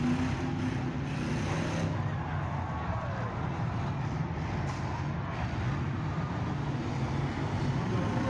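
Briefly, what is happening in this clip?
Several demolition derby cars' engines running and revving hard at once, a loud, steady engine noise.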